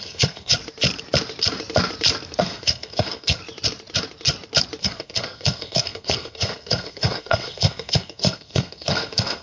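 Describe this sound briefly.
Wooden pestle pounding dried red chillies and garlic in a deep mortar: a quick, steady run of dull blows.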